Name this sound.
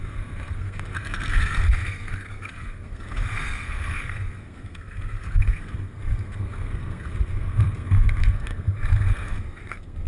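skis on snow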